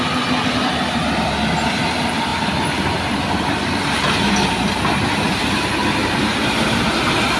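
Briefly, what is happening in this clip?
Diesel engines of a JCB crawler excavator and a small dump truck running steadily while sand is loaded.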